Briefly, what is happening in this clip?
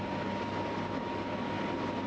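Electric dough-kneading machine running steadily, a constant mechanical hum with a thin steady whine over it, as its hook works barley dough in a steel bowl. A few faint knocks come through now and then.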